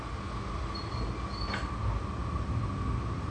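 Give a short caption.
Steady low machine hum with a faint thin whine, from the stall's kitchen equipment, with scattered sharp clicks and clinks of metal tongs and utensils on the steel counter.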